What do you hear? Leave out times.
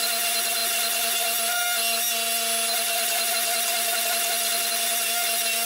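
Hydraulic forging press's electric motor and pump running with a steady hum while a hot damascus billet is squeezed between its dies.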